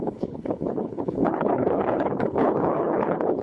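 Wind buffeting the microphone: a loud, ragged rush of noise that grows stronger about a second in.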